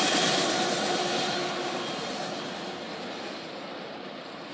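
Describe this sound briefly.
Freight train of autorack cars rolling past close by.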